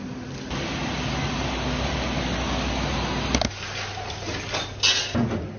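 Restaurant kitchen noise: a steady rush with a low rumble from the cooking range. Two sharp clicks come a little past halfway, then the noise drops to a lower hum, and metal tongs clink against a pan near the end.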